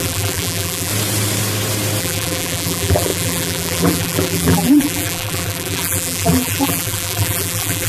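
Chicken pieces sizzling in a stainless steel pot, a steady hiss over a low hum. From about two and a half seconds in, a plastic spatula stirs the pot with a handful of short knocks and scrapes, the loudest around four and a half seconds in.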